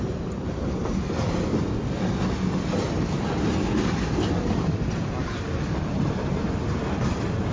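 Loaded centerbeam lumber flatcars and boxcars of a freight train rolling past close by: a steady rumble of steel wheels on the rails with scattered clicks and knocks. The train is being shoved from the far end, so no locomotive is heard.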